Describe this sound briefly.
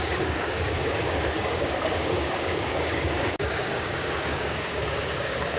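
Small waterfall pouring into a rock pool, heard from close by.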